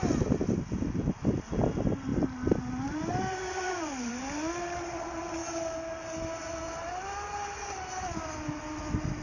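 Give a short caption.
Leopard 4072 brushless motor of an RC speedboat running at speed: a high whine that rises and falls in pitch as the throttle changes.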